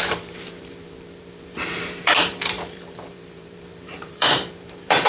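Steel socket wrench and extension clinking against nuts, bolts and the metal axle housing as bolts are hand-tightened: a few sharp, separate metallic clinks, around two seconds in, about four and a half seconds in and near the end.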